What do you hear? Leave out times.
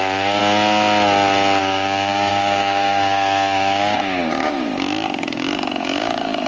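Two-stroke petrol chainsaw running and cutting into a large hardwood log, its engine pitch rising and falling over and over as the chain bites and frees.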